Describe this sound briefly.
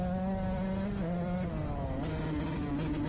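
Suzuki RM 125 two-stroke motocross bike ridden at full throttle, its engine revving high and stepping through the gears. The revs drop.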